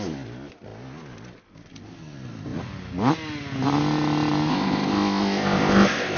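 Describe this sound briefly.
Enduro dirt bike engines revving.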